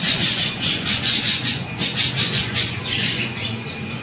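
Caged pet birds calling in rapid, high-pitched chirps, about six a second, in two runs that break off at about two seconds and again about three seconds in.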